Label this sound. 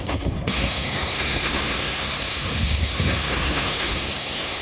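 paint sprayer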